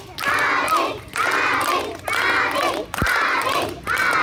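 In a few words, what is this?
children chanting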